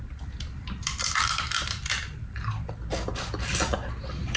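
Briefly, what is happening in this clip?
Dungeness crab shell cracking and crunching as the legs are broken apart by hand, with chewing and sucking at the meat.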